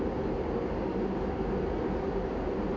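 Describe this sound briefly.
A steady, loud droning noise with a constant low hum that does not change throughout.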